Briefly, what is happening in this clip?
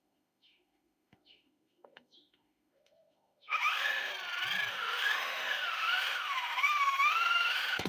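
Hand-cranked geared DC motor, salvaged from a children's ride-on toy and working as a generator, whining through its gear train as it is turned by hand to charge a phone, the pitch wavering up and down with the cranking speed.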